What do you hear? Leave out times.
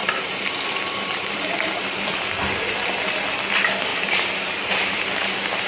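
Spring rolls deep-frying in hot oil.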